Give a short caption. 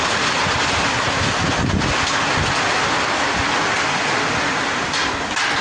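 Hailstorm: heavy rain and hail pelting wet ground and puddles. A loud, dense steady hiss is crossed by frequent sharp ticks of hailstones striking.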